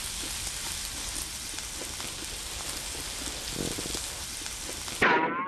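Beef sizzling steadily in a carbon-steel frying pan, an even hiss. Just before the end a short high squeal, then the sound cuts off.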